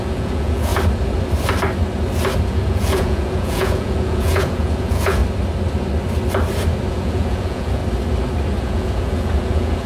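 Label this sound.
knife chopping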